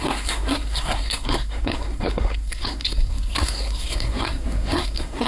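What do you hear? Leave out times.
Close-miked crunching and chewing of soft shaved ice coated in green powder: dense, irregular crisp crackles as the ice is bitten and chewed. The metal spoon scoops through the ice in the plastic tub between bites.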